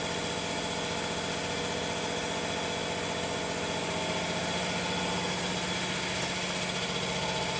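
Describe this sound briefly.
Automatic spray-painting machine running with a steady mechanical hum.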